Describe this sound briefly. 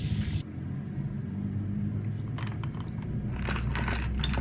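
Dishes and cutlery clinking and clattering.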